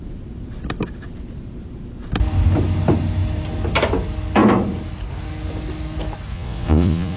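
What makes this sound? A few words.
tailgate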